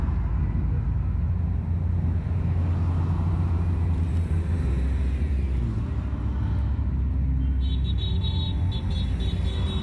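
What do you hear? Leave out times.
Cars driving past honking their horns in support of hospital staff.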